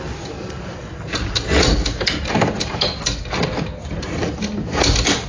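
Hinged glass French door being pulled shut and its handle latched: a knock about one and a half seconds in, several clicks, and two sharp clicks near the end.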